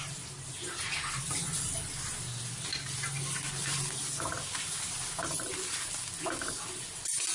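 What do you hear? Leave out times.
Metal spatula scraping and tapping on a hot iron tawa as a stuffed radish paratha is pressed and turned, over a light sizzle of the paratha frying.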